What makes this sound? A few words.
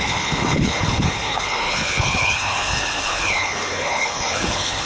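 motor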